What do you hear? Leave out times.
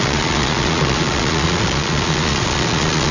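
An engine running steadily with an even low throb and a wash of noise.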